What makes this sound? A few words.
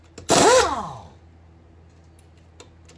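impact wrench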